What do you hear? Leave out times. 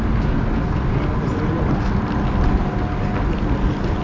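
Steady outdoor city ambience with a constant low rumble and no single sound standing out.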